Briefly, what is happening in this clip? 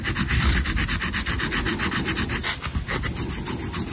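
Derwent colour pencil shading on calico laid over sandpaper: a faint rubbing of quick, repeated back-and-forth strokes.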